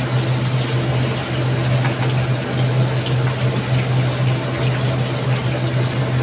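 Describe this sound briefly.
Chicken pieces deep-frying in a wok of hot oil: a steady, loud sizzle and bubbling, over a constant low hum, with a few faint clicks.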